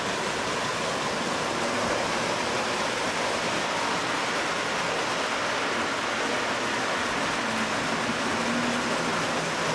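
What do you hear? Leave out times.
Steady rushing rolling noise of O gauge three-rail model trains running on metal track, with a faint wavering motor whine in it.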